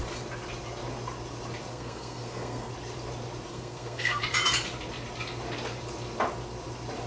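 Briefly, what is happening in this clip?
A cooking utensil scraping and clattering against a pan as eggplant is stirred over the burner.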